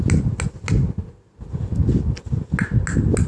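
Baby sucking on its fist, making sharp smacking clicks about three a second: a run of four, a short pause, then four more near the end.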